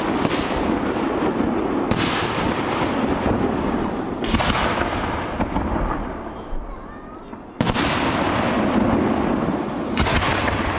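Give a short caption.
Fireworks display.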